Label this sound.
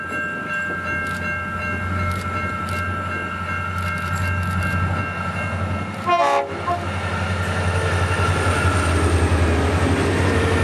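freight train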